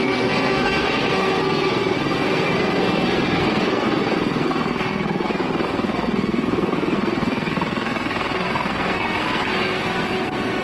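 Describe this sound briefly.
Sikorsky H-76 Eagle FANTAIL demonstrator helicopter hovering and manoeuvring low, its main rotor and ducted tail fan beating steadily over a constant whine.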